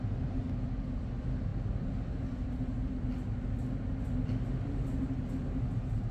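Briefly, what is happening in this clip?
Gale-force wind over an oil tanker at sea.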